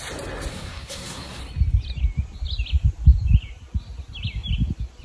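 Wind hiss for about two seconds, then small songbirds chirping in short repeated calls while gusts of wind rumble and thump on the microphone.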